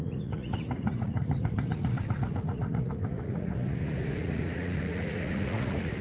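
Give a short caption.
Boat engine running steadily at a distance.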